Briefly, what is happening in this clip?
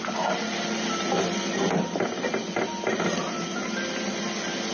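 Gram-flour-battered bread fritter deep-frying in hot oil in a kadai.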